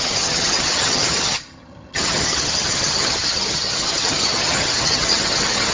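Compressed-air blow gun on an air hose hissing steadily as it blows dust out of a cabinet box. The air cuts off for about half a second, a little before two seconds in, then starts again.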